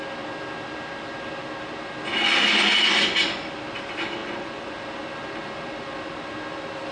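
Steel horseshoes slid and shifted by hand on a steel welding table, with one scraping rub of metal on metal about two and a half seconds in, over a steady background hum.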